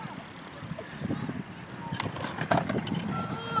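Hard small wheels rolling on skatepark concrete, a steady low rumble, with two sharp clacks a moment apart a little past halfway through.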